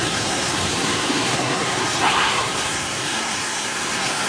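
Steady city street traffic noise with a short vehicle horn toot a little over two seconds in.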